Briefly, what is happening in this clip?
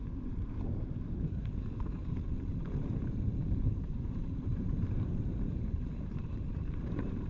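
Wind rushing over the microphone and the low rumble of mountain bike tyres rolling fast over a dirt singletrack, with a few faint knocks from bumps in the trail.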